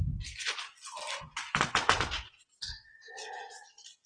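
Thin Bible pages being turned and rustled: a run of irregular papery crinkling strokes as the pages are leafed through looking for a passage.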